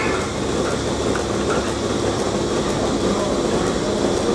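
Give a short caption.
Milking parlour machinery running: a loud, steady hiss and hum from the milking units.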